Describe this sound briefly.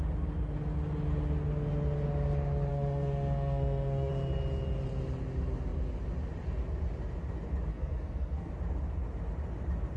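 GE diesel-electric locomotives idling on a fueling siding: a steady low rumble.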